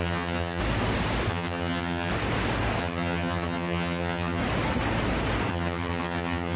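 Steady roar of rushing water from the waterfall and the boat's churning wake, with a deep rumble underneath.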